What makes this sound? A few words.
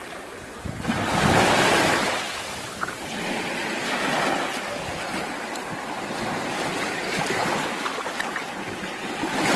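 sea waves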